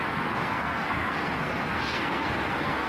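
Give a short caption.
Steady rushing outdoor background noise with faint, short bird chirps above it.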